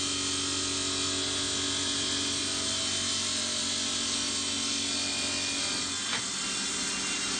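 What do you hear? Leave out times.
Bridge saw's water-cooled blade cutting a stone slab, a steady, loud hiss over the hum of the saw motor.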